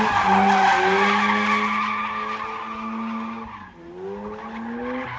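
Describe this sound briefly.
Mazda RX-8's rotary engine revving up and down again and again while its rear tyres squeal through drifts and donuts.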